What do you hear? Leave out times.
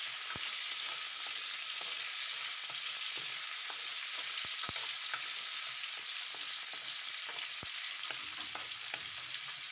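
Garlic, onion and tomato sizzling in hot oil in a metal wok, with a steady hiss. A wooden spatula stirs and knocks against the pan.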